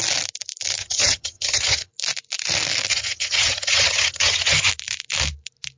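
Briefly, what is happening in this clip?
Hook-and-loop (Velcro) strips being scratched and ripped close to the microphone, a crunchy tearing in quick strokes broken by brief silent gaps.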